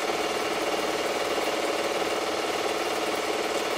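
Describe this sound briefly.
Super 8 film projector running steadily, a continuous even mechanical whir with no change through the stretch.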